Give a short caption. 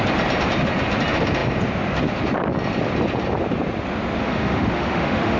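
Steady mechanical rumble and noise of a ship's vehicle deck during a helicopter offload, with a few short knocks and clanks.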